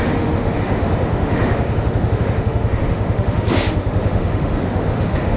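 Hero Honda CBZ Extreme's single-cylinder motorcycle engine idling with a steady pulsing beat over a constant hiss. A single sharp click about three and a half seconds in.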